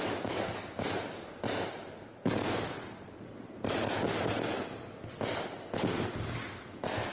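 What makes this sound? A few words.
fireworks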